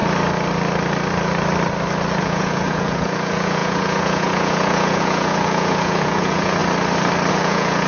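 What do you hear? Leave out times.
Minibike's small engine running steadily at riding speed, with tyres crunching over gravel.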